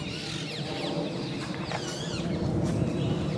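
Several birds chirping and calling over one another, short rising and falling calls, over a steady low rumble of outdoor background noise.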